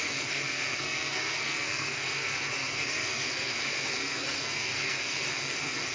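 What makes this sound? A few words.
background noise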